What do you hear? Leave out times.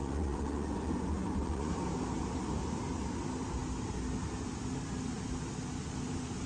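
Cabin noise of a Siemens LRV4 light rail car running through a subway tunnel: steady low rumble of the wheels and track.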